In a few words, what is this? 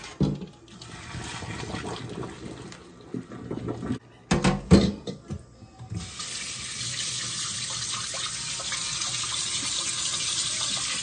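water tap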